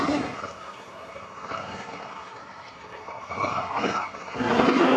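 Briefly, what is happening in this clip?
Honda XL650V Transalp's V-twin engine running at low speed as the motorcycle rides a dirt and sand track, with several loud surges of wind noise rushing over the microphone.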